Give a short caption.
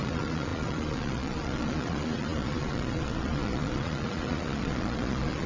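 Automatic plastic pallet and tray washing-and-drying machine running, its top-mounted blowers and pumps making a steady rushing noise with a faint steady hum.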